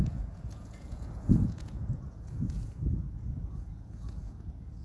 Wind blowing through vineyard wires. Whine ...geddit?
energy, windy, blow, wire, howling, Wind, vineyard, outdoors